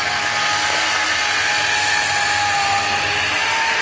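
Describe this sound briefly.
Mafell ZSX carpentry machine's electric motor running continuously with a steady whine, working through timber. Its pitch sags briefly a few times as it takes load.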